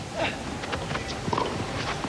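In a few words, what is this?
tennis ball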